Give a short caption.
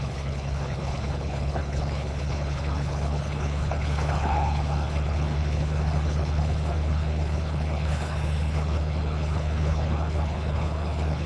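Motor vehicle engine running as it drives.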